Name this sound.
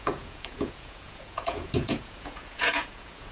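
scissors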